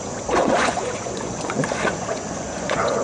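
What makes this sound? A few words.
water splashing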